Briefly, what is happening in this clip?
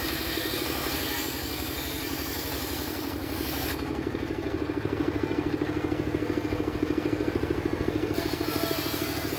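Engine-driven circular sawmill running steadily while its spinning blade cuts through a log, the cutting noise coming in three stretches.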